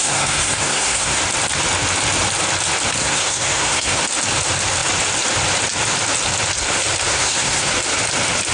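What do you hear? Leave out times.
Heavy, steady rain falling on a lawn, garden plants and a wet patio, a dense hiss with the patter of individual drops close by.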